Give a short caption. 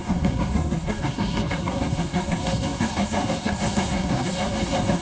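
Steam train running past.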